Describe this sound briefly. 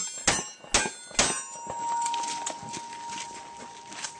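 Single-action revolver shots fired in quick succession at steel plate targets, each hit answered by a ringing clang of the steel.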